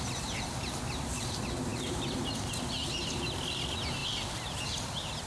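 Birds chirping faintly, many short repeated calls, over a low, steady background rumble.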